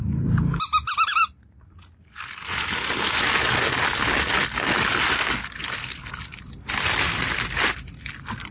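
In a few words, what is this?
squeaky ball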